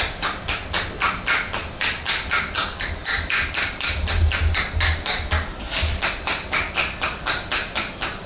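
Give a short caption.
Percussive hand massage on a forearm.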